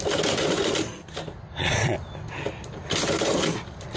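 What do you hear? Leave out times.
Metal mail-slot flap in a door rattling and clacking in several bursts, with paper rustling, as envelopes are pushed in and a cat shoves them back out from inside.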